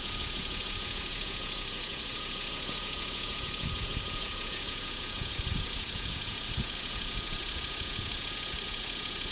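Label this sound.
car engine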